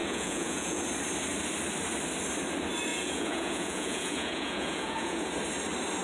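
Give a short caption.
A mixed freight train's covered hoppers and tank cars rolling past, a steady rumble of steel wheels on rail.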